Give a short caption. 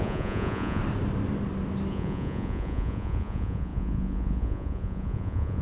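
Road traffic: engines of passing vehicles running steadily.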